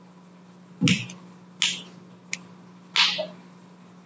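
Finger snaps: four sharp, short snapping clicks at an uneven pace, less than a second apart. The first has a duller thump under it, and the last is the loudest.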